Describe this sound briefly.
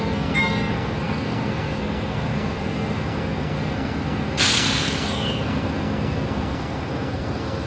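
Amtrak passenger train behind a GE P42 diesel locomotive approaching and running past, its rumble growing steadily louder.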